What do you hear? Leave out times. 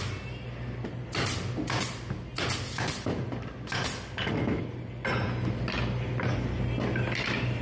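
Pieces of thin wooden board knocking and clacking on a wooden workbench as they are handled and fitted together: about twenty sharp, irregularly spaced knocks, over a steady low hum.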